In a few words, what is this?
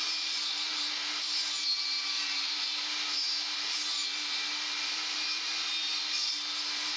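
table saw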